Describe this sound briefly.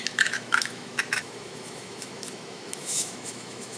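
Metal spoon beating eggs in a glass mug for Korean steamed egg, clinking against the glass in quick runs, with drips of liquid.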